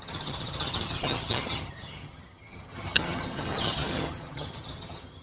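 Wind rustling through beech leaves, rising and falling in two gusts, with faint bird chirps about halfway through.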